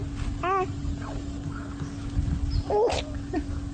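Short voice-like sounds: a brief 'uh' about a second in, then a louder, sharper cry about three seconds in, over a steady low hum.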